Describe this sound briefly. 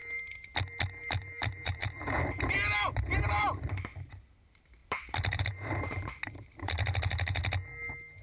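Paintball markers firing in rapid bursts of shots, with shouting voices in the pauses between bursts.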